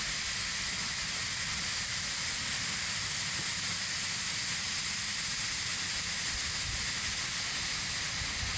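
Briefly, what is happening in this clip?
Steady rushing of a waterfall and white water tumbling over rocks into a plunge pool, with an uneven low rumble underneath.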